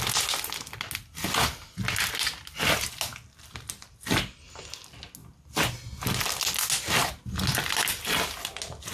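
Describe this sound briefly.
Hands squeezing, kneading and stretching a crunchy slime studded with beads, making irregular bursts of crunching that come in clusters with short quiet pauses between them.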